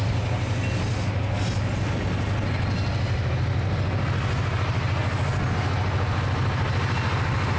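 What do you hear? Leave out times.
EMD SW9 switcher locomotive's 567-series two-stroke V12 diesel running with a steady low drone as it pulls a short freight train.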